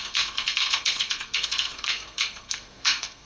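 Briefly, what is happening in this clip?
Typing on a computer keyboard.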